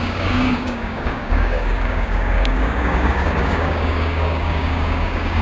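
Bus engine running with a steady low rumble, heard inside the bus, and one sharp click about two and a half seconds in.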